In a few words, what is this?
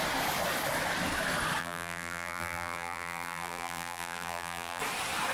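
creek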